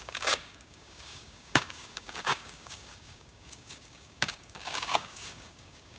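Ball-and-paddle Velcro catch game: a couple of sharp smacks as the ball lands on a pad, about one and a half and four seconds in, and short ripping sounds as the ball is pulled off the Velcro.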